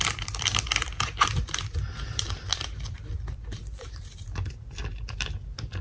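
Trading cards handled and flipped through by hand: a quiet run of quick clicks and rustles as card stock slides against card, busiest in the first half and thinning to scattered faint clicks.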